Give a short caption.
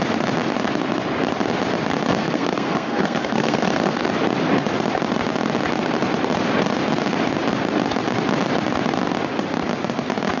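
Aerial fireworks display: shells bursting in a dense, unbroken barrage of rapid overlapping pops and bangs.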